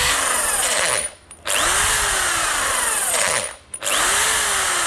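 Hitmin HMDV 13A 550 W corded hammer drill, set to hammer mode, running free in three short bursts: each time it spins up with a rising whine and winds down when the trigger is released. Its gearbox is noisier than the owner expects, which he takes for an issue in the gears.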